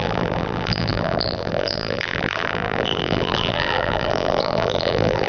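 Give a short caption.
Basketball bouncing on a hardwood gym floor during play, with voices of players and spectators calling out throughout.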